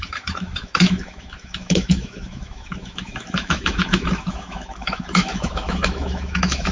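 Irregular small clicks and taps of a Mac Mini's plastic cooling fan assembly being handled and seated back into the case, with a few sharper knocks, the loudest about five and a half seconds in.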